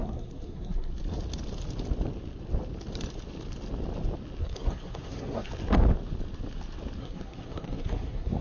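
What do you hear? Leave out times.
Mountain bike riding fast down a bumpy dirt track: wind buffeting the microphone over the rumble and rattle of tyres and frame, with a few sharper knocks from bumps.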